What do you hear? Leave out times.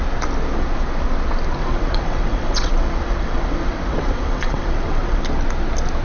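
Close-up chewing of a mouthful of pizza.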